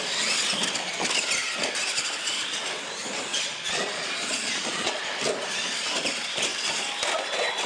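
Electric motors and gearboxes of radio-controlled monster trucks whining as they race, the pitch rising and falling with the throttle, with several sharp knocks as the trucks hit and land off the jump ramps.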